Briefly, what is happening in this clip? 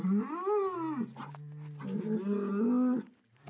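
Several bulls bellowing over a dead cow: long, loud calls that rise and fall in pitch, overlapping and following one another with short gaps.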